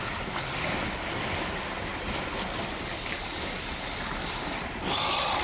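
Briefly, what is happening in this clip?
Ocean waves washing against the rocks of a seawall, with wind buffeting the microphone; the noise swells and eases.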